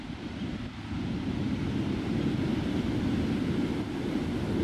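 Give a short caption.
Heavy ocean surf breaking and washing up the beach, with wind rumbling on the microphone.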